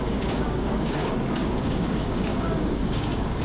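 Cabin noise inside a moving LRT Line 1 fourth-generation train car: a steady low rumble of wheels on rail, with a few faint clicks.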